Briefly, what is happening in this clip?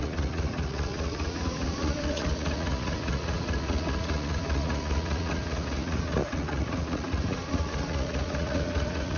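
Engine running steadily to drive an Epoke grit spreader.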